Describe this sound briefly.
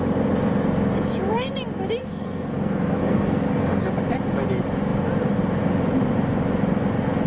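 Camper van's engine and road noise heard from inside the cab while driving, a steady drone.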